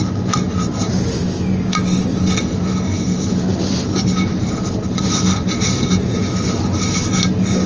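Fingers rubbing and handling a metal HHO electrolysis cell as it is turned in the hand, with a few sharp clicks, the loudest about half a second and one and a half seconds in, over a steady low hum.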